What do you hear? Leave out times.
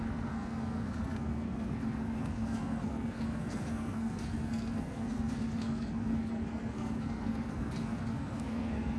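City street traffic noise.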